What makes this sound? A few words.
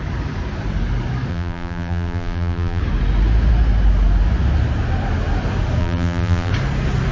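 vehicle engine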